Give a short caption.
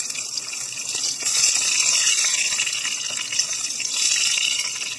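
Sardines pan-frying in hot oil in a frying pan.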